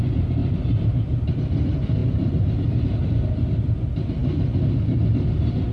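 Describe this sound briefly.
Empty coal hopper cars of a freight train rolling past a grade crossing: a steady low rumble of wheels on rail, heard muffled from inside a car.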